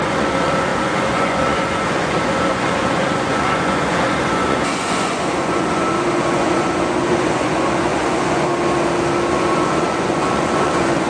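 Steady mechanical drone of heavy construction-site machinery, with faint humming tones that shift about five seconds in.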